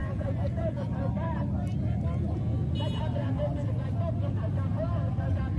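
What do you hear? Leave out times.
People in a street crowd speaking Khmer, over a steady low rumble.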